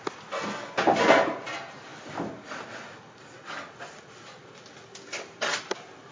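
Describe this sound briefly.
Corrugated roofing sheets and a ridge cap being handled and laid onto a wooden roof: irregular knocks, scrapes and rattles of the sheets against the boards, some with a brief ring.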